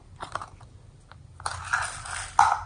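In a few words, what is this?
slime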